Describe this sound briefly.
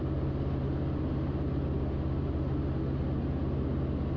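Single-engine light aircraft's piston engine and propeller droning steadily, heard from inside the cockpit.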